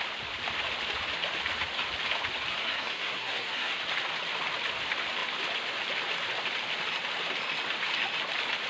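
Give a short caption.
Steady hiss of running stream water.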